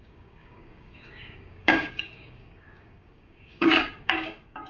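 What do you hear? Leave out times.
Metal spoon clinking and scraping against a kadai while mixing pickle.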